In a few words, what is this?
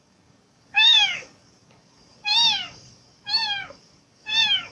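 kitten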